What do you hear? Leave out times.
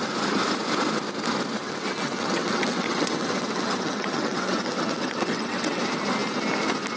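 Steady running noise of a moving vehicle, engine and rolling noise heard from inside the vehicle.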